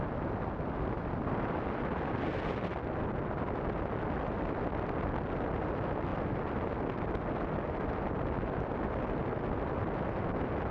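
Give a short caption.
Wind rushing over the microphone of an RC plane's onboard camera in flight.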